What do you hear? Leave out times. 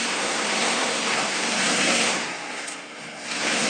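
Rapid metallic clattering.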